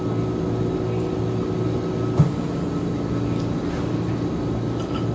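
Steady mechanical hum of a room appliance such as a fan, with a few light clicks of chopsticks against a ceramic bowl and one sharper tap near the middle.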